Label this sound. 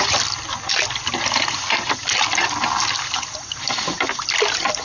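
water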